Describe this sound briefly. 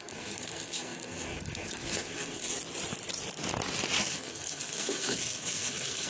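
Clear zip-lock plastic bag crinkling as it is handled, an irregular run of crackles with a few louder rustles.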